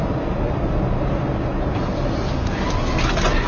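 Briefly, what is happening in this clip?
Car driving along a road, heard from inside the cabin through a dash camera: steady engine and tyre noise that slowly grows quieter.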